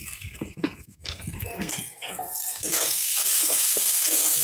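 Metal spatula scraping and stirring a thick spice paste in a steel kadai, with a clink about a second in; from about three seconds in the oil sizzles steadily under the stirring. The masala is fully fried down, with the oil separating from it.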